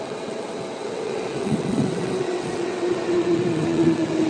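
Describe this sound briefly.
Tokyo Metro 10000 series electric train running, with a low rumble from the running gear and a whine from its traction motors and inverter.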